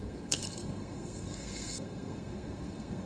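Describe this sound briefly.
Hands handling laptop motherboard parts and cables.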